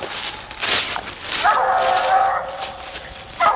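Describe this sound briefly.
Treeing Walker coonhound baying at a tree.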